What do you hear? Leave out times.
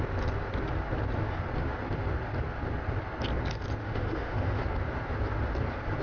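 Steady, heavy rumble of rain, with scattered crisp crunches of raw vegetables being bitten and chewed close to the microphone.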